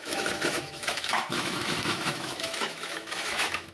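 Crunchy tortilla chips tumbling out of the bag onto a tray, crackling and clattering irregularly, with one louder crunch about a second in.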